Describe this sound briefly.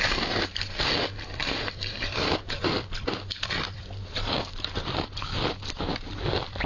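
Close-up crunching of a block of packed shaved ice soaked in passion fruit juice, bitten off and chewed in many rapid crunches, over a steady low hum.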